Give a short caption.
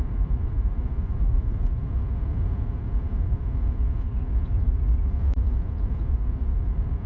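Honda Fit e:HEV cruising at a steady speed.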